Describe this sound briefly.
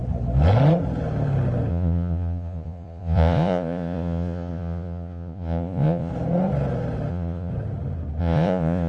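1991 Corvette C4's L98 5.7-litre V8 running through a rear muffler delete, idling and blipped by hand.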